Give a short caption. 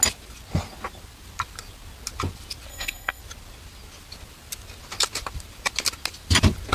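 Small metal pick scraping and picking in the vial recesses of an old wooden spirit level: scattered sharp clicks and short scratches at irregular intervals.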